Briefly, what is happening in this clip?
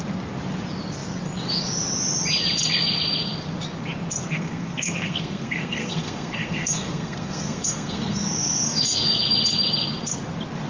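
Birds chirping and trilling in a looped ambience track.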